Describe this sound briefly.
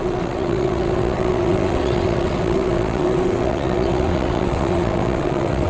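Depot shunting locomotive (switcher) running as it moves along the yard track.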